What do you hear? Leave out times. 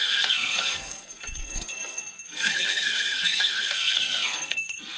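Spinning reel on a feeder rod being cranked steadily to reel in a hooked fish.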